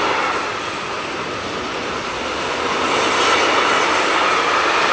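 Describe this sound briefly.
Freight train of tank wagons passing close by.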